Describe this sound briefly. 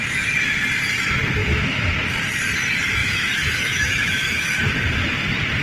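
Steady mechanical noise, even in level throughout, with a hiss-like upper-middle band and no distinct strokes or breaks.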